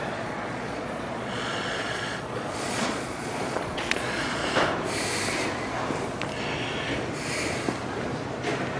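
A person breathing close to the microphone: a noisy breath in or out every second or two, over a steady background hiss.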